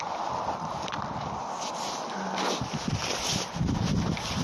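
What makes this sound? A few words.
footsteps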